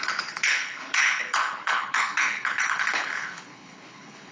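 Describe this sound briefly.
Small plastic balls clattering down the spiral ramps of a toddler's plastic ball-drop tower toy.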